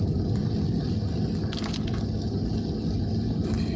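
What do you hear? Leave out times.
Steady low rumble of a car driving on a wet road, heard from inside the cabin, with scattered sharp ticks of raindrops hitting the windscreen and roof at irregular moments.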